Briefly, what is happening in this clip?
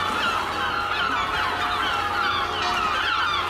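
A flock of birds calling.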